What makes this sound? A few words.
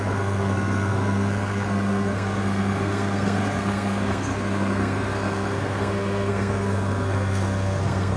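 bulldozer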